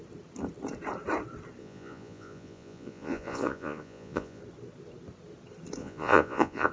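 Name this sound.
knife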